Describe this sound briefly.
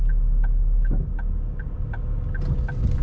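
Car driving, heard from the cabin: a steady low rumble of road and engine noise with a faint steady hum.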